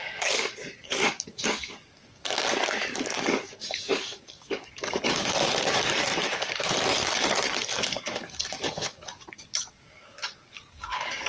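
Flamin' Hot Doritos corn tortilla chips being crunched and chewed in the mouth: a few separate crunches at first, then steady crunching and chewing for about seven seconds that dies away about nine and a half seconds in, with fresh crunches starting near the end.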